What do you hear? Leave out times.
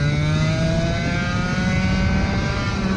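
Two-stroke racing kart engine heard onboard, its pitch climbing as it accelerates and sinking as it slows for corners.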